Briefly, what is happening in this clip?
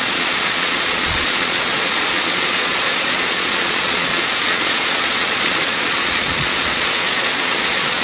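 Steady rushing of a waterfall cascading down rock into a pool.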